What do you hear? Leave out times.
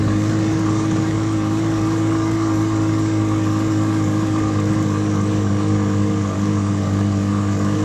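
Engine of an open-sided off-road vehicle, heard from on board, running steadily while it drives along a bumpy dirt track, its pitch drifting a little as the speed changes.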